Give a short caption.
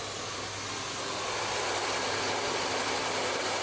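Handheld hair dryer blowing on freshly sprayed, wet hair.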